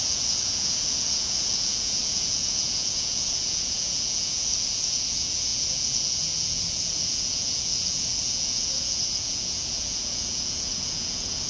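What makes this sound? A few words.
chimney swift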